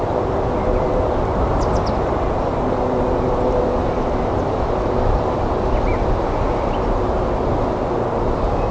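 Outdoor rural ambience: a steady low rumble that fades in at the start, with a few faint bird chirps over it.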